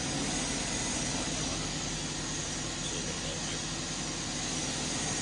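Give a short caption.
Daewoo Lynx 200B CNC turning center running under power: a steady machine hum with faint high whines.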